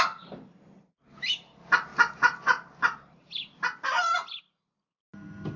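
Chicken clucking in a run of short calls, about three a second, ending in a slightly longer call. After a short gap, a faint steady hum starts about five seconds in.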